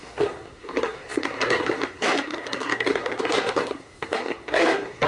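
Stiff insulated electrical wires being handled and worked by hand: a run of rustles and crackles with sharp clicks. The sharpest clicks come about two and four seconds in.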